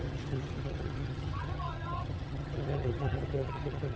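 Steady low engine rumble of a vehicle idling in a city street, with faint voices in the distance.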